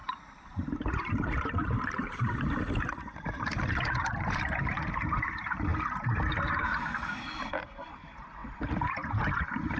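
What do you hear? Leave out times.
Scuba diver breathing through a regulator underwater.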